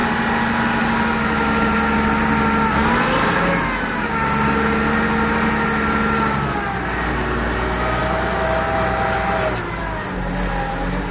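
Case IH 1056 XL tractor's six-cylinder diesel engine running under load while pulling harrows, heard from inside the cab. Its pitch dips and recovers a few times, and it drops a little in level near the end.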